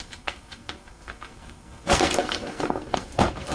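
Light clicks and taps of hands handling a foam RC biplane wing and its wing-locking pin, with a louder burst of rustling clicks about two seconds in and a single sharp click about a second later.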